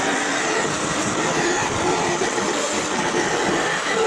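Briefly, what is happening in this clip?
Vertical bandsaw running with its blade cutting thin 0.063-inch aluminum sheet, a steady whirring grind as the sheet is fed along the marked lines.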